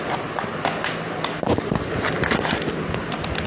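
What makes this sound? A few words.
packaging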